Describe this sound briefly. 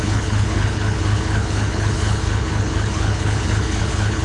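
Ship's engine running steadily with a low, even hum, heard on deck while under way, over a hiss of wind and wake water.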